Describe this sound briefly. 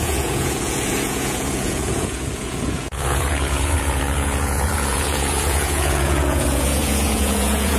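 Light helicopter lifting off and flying low overhead, its rotor and turbine engine running loud. The pitch sweeps up and down as it passes.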